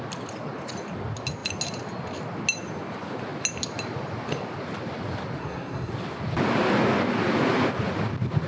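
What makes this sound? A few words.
tarp pole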